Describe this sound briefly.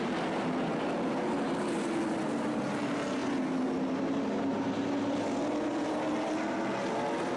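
Engines of several pickup-bodied race trucks running hard on a short oval, their pitch rising and falling again and again as they accelerate and lift through the laps.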